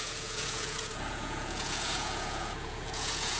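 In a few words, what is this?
tractor engine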